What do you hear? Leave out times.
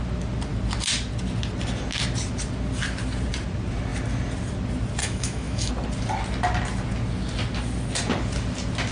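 Hands unwrapping and handling a plastic-wrapped stack of trading cards.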